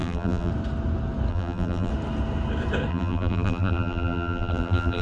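Electric metro train pulling away after its doors close, heard from inside the carriage: a steady low rumble under the whine of the traction motors. A higher whine rises in pitch a little over three seconds in as the train gathers speed, then holds.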